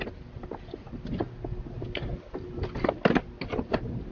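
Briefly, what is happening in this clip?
Hands working rubber hoses and plastic line fittings in a car's engine bay: irregular small clicks, taps and rubbing.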